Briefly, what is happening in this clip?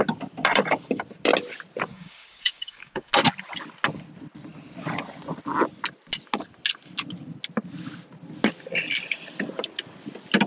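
Hands-on work noises from car parts and tools: scattered sharp clicks and knocks.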